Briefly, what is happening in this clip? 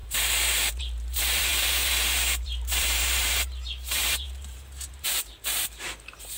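Black spray paint hissing onto a small model car part.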